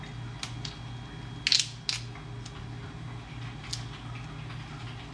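Shells being peeled off thawed raw shrimp by hand: a few short crackles and snaps of shell, the loudest a quick pair about two seconds in, over a low steady hum.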